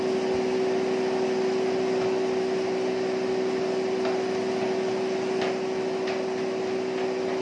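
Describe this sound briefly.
Belt-driven electric posho mill (hammer mill) running steadily while grinding maize and cassava into flour, a constant loud hum with a steady whine.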